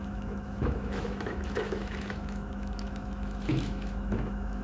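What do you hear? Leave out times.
Bubble wrap crinkling and rustling in sporadic bursts as a wrapped camera is handled and lifted out of a cardboard box, with a few light taps. A steady low hum runs underneath.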